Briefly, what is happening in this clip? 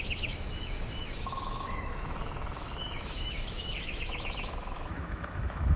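Several songbirds singing in woodland, overlapping songs of fast repeated trilled notes and short slurred phrases, over a steady low rumble.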